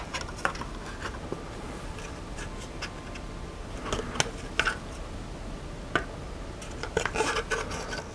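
Light clicks, taps and rubbing of small plastic and carbon-fibre parts being handled as a servo mount is fitted to an RC buggy's carbon-fibre chassis plate. A few scattered clicks come first, then clusters of clicks and rubbing about three and a half seconds in and again near the end.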